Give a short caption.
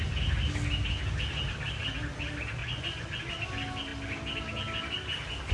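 Steady chorus of small birds chirping fast and high.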